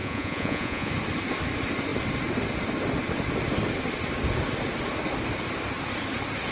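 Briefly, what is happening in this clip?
Steady rush of wind and road noise on a moving motorcycle.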